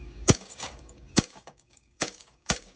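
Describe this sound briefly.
Green-gas blowback BB pistol (a Glock 19X replica) firing single shots at a glass bowl.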